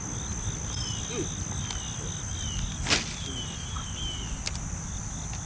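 Steady high drone of insects such as crickets, over a low rumble, with a series of short falling chirps. A single sharp click sounds about three seconds in.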